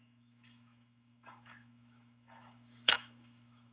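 A single sharp click about three seconds in, with a smaller echo of it just after, over a steady low hum and faint scattered small noises.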